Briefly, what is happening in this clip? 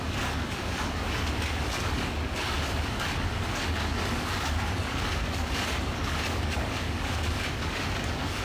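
Long freight train of tank wagons rolling past at steady speed. Its wheels clatter over the rail joints, a steady low rumble with many sharp clicks.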